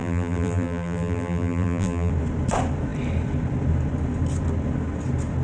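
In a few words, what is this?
vegetable peeler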